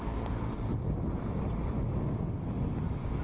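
A small sailboat's motor running steadily as it motors along, mixed with wind rumbling on the microphone.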